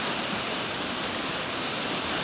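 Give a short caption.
Whitewater river rapids rushing steadily, a dense, unbroken wash of water noise.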